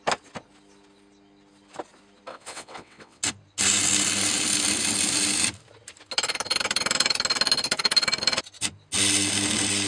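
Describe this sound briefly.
Electric arc welding on a broken vise shaft.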